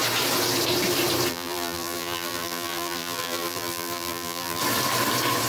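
Top-loading washing machine filling, a steady rush of water pouring into the drum with a faint steady hum beneath it.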